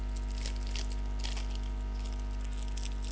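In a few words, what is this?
plastic packet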